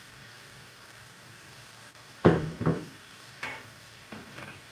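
Chicken, broccoli and onion stir fry sizzling steadily in a frying pan. About halfway there are two loud clattering knocks of cookware, then a few lighter clinks of a utensil against the pan as it is stirred.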